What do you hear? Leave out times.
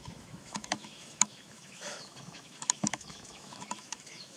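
Two puppies play-fighting, biting and mouthing at each other.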